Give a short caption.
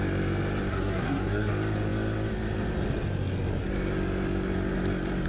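Yamaha Raptor 700R quad's single-cylinder engine running under way at a fairly steady pitch. The engine note drops and picks up again several times as the throttle or gear changes.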